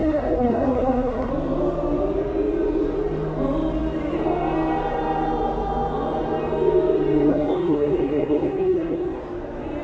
Park Lane, Harare, Zimbabwe - City Presbyterian Church Harare
Its almost 7 and I’m rushing for my combi taxi on the other side of Harare Gardens… as I turn the corner into Park Lane, past the National Gallery, gospel sounds are filling the street. All windows and doors are open on the building opposite the hotel… I linger and listen… and I’m not the only one…